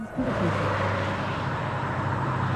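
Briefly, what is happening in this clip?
Space Shuttle launch.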